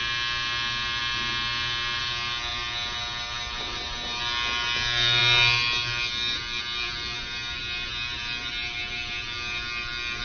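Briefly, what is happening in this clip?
Electric hair clippers running steadily close up.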